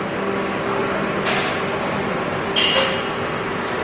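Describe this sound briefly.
Running workshop machinery.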